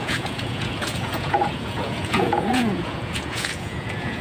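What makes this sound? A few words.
ambient noise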